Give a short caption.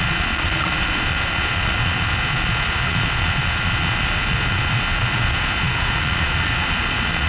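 Steady electrical hum and buzz with hiss, made of many unchanging tones from low to high: the background noise of the screen-recording microphone.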